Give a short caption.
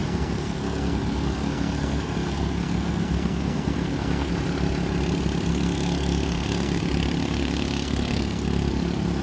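Small engines of walk-behind power trowels (concrete helicopters) running steadily as their blades float a fresh concrete slab. Several machines drone together at an even level.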